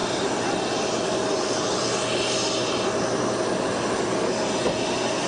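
Steady jet aircraft engine noise: an even rush with a faint constant whine.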